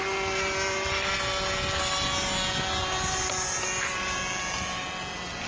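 OS 15 FP two-stroke glow engine of a radio-controlled model airplane, buzzing steadily in flight and slowly growing fainter. A sharp click comes about halfway through.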